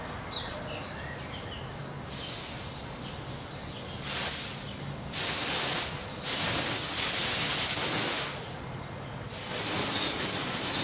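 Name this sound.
birds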